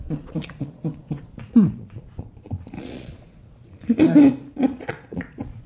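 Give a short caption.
Close-miked chewing and wet mouth smacking of people eating soft food (mashed beans with bread and fried plantain).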